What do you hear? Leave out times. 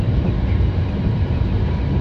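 Hankyu 7000 series electric commuter train running at speed, heard from inside the front car: a steady rumble of wheels on rail with rail-joint clatter.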